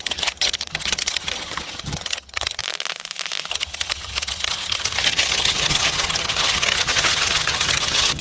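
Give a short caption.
A few scattered knocks and thumps.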